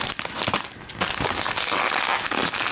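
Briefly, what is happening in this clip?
A plastic shipping bag crinkling and rustling as it is cut open with scissors.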